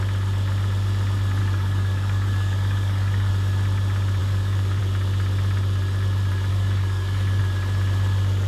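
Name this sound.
car engine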